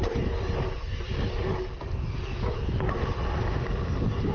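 Wind buffeting the helmet-camera microphone and mountain bike tyres rolling over packed dirt at speed, a loud, uneven low rumble.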